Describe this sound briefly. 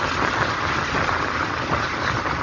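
Steady running noise of a road vehicle on the move: engine, tyres and wind rushing past in an even, unbroken sound.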